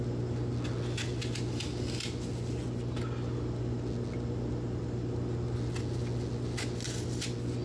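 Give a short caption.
A paring knife clicking against a wooden cutting board while apple quarters are cored and cut.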